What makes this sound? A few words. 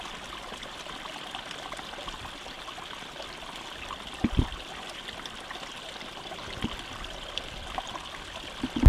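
running water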